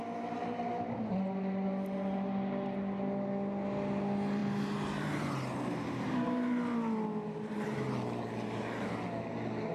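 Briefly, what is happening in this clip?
Racing cars' engines and exhausts as several cars pass one after another on a circuit. The engine notes rise and fall in steps with throttle and gear changes, and a brief rush comes with each car that goes by.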